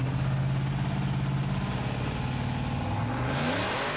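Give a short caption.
Lifted GMC Sierra mega truck's engine idling.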